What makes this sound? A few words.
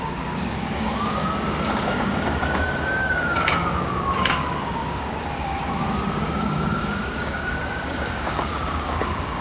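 siren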